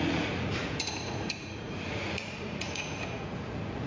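Steel spanner clinking against the nut and bracket of a trailer shock absorber's bolt as it is fitted and tightened: a handful of sharp, ringing metallic clinks, the first about a second in and several close together near the end.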